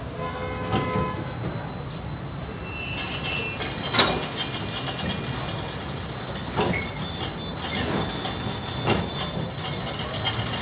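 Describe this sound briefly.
Alexandria tram pulling away along the platform. Scattered clanks and a thin squeal from the wheels come first.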